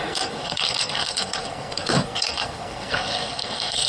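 Tiny resin diamond-painting drills rattling as they are poured from a plastic bag through a plastic funnel tray into a small storage pot: a run of light ticks and clicks, the sharpest a little after two seconds in.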